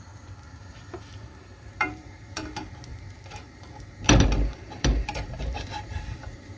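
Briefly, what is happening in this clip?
A spatula scrapes under a baghrir in a nonstick frying pan and knocks against the pan.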